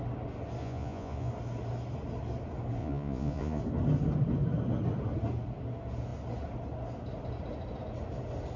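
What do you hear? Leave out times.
Cabin noise of a Seibu 40000 series electric train running along the line.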